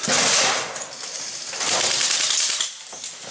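Airsoft guns firing on full auto in rapid bursts: two bursts of about a second each, and a third starting near the end.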